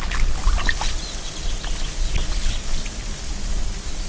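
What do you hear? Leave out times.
Water sloshing and splashing against an inflatable packraft, with irregular splashes over a low steady rumble.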